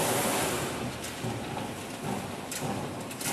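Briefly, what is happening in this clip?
Eurobend straight-and-cut machine running with a loud, continuous mechanical rush.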